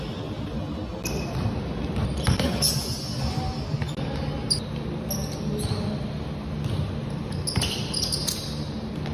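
Basketball bouncing on a wooden gym floor during one-on-one play: irregular dribble thuds and impacts, echoing in a large hall.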